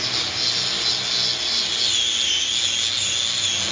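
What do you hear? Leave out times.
Electric angle grinder with a wire cup brush scouring a blasted steel deck to strip rust, running steadily with a high whine that sags in pitch a few times as it is pressed into the steel.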